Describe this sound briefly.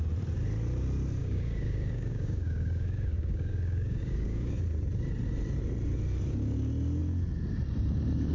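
Motorcycle engine running at road speed.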